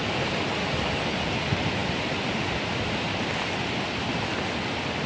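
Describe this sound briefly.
Mountain river rushing over boulders in white-water rapids.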